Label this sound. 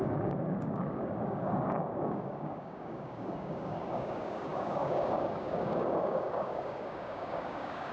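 airplane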